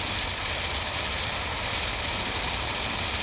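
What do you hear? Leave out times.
Rushing wind of a skydiving freefall buffeting the microphone of a body-worn camera. It is a loud, steady roar with a deep, low rumble.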